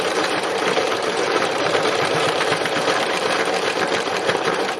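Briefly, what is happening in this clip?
Domestic sewing machine running steadily at speed for free machine embroidery, the needle stitching in a fast, even run of strokes.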